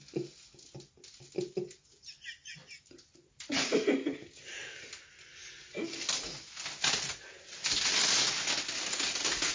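Clear plastic wrap stretched across a doorway crinkling and rustling as a person pushes and pulls at it by hand, in a few separate bouts, loudest about eight seconds in.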